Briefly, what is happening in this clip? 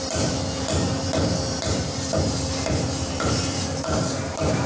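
Hammer tapping masonry blocks to settle them into their mortar bed: many sharp, irregular knocks, with a steady hum underneath.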